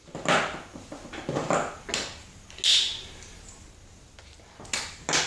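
About six short, sharp rustling and knocking noises, spaced irregularly over several seconds: the sounds of a person moving about and handling things, with quiet room tone between them.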